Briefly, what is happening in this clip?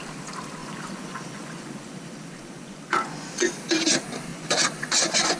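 Water poured and sloshed from a titanium canteen, with sharp metal clinks of the titanium canteen cook set being handled.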